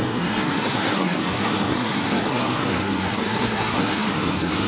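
Loud steady rush of airflow over a glider's canopy and airframe as the aircraft pulls out of the dive after recovering from a spin, with airspeed built up.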